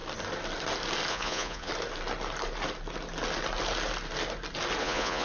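Crinkling and rustling of a compostable plastic mailer bag being torn open by hand, with a few sharp crackles, as a clear plastic bag of fibre is pulled out of it.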